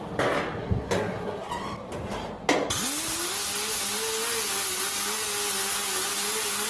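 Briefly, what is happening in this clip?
A few knocks.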